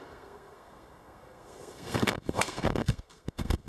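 A Callaway Rogue Sub-Zero driver striking a golf ball with a solid strike about two seconds in. A quick run of sharp knocks and clatters follows for about a second and a half.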